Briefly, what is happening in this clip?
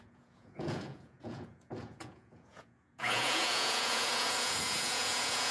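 A few knocks as the timber and saw are set in place.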